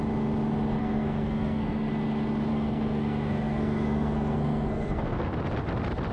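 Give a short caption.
A sportfishing charter boat's engine running steadily at cruising speed, a constant drone under the rush of water and wind.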